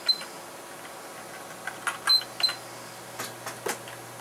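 Computer keyboard keystrokes: about ten sharp, irregular clicks, a few with a brief high ring, over a faint steady hum that comes in about a second in.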